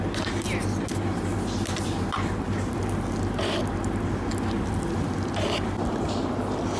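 Plastic fork stirring and tapping in a cup of instant noodles: a scatter of sharp light clicks, with soft eating sounds, over a low steady room hum.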